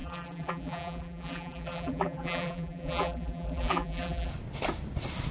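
Wood fire burning in a clay stove under a roti, with a low steady rumble and irregular sharp crackles and pops, about one a second.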